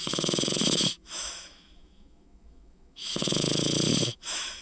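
Kitten breathing noisily: two long, finely pulsing breaths about three seconds apart, each followed by a shorter, softer breath.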